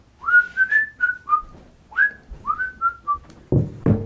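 A man whistling a short tune: two quick phrases of clear notes, each note sliding up into its pitch. A thump near the end.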